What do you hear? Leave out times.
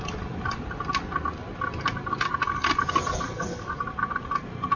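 Bicycle ticking and rattling as it rolls along: a dense, fast clicking that drops out now and then.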